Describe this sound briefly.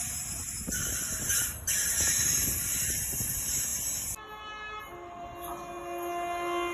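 Freight train of enclosed car-carrier wagons rolling past with a steady rushing rumble.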